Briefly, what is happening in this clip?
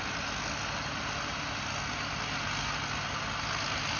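Sit Charoen rice combine harvester's diesel engine running steadily under load while harvesting, with the rush of the cutting and threshing machinery. It gets a little louder as the machine comes closer. A thin, steady high whine runs over it.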